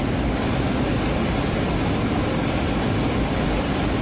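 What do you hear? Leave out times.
Small waterfall cascading over river boulders into a foaming pool: a loud, steady rush of falling water.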